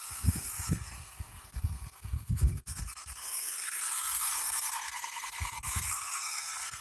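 White-noise static from a P-SB7 spirit box sweeping through radio frequencies, a steady hiss that shifts in strength every second or two. Irregular low thumps run under it as the camera is carried along.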